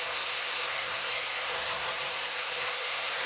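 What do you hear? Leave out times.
Electric angle grinder with a sanding disc running steadily, sanding a wooden knife handle: a constant motor whine that wavers slightly in pitch, over the hiss of the abrasive on the wood.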